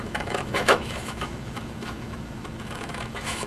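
Scissors cutting heavy 32 lb cotton-fiber paper: two crisp snips about a second apart, then softer rustling and scraping of the paper as it is cut and handled.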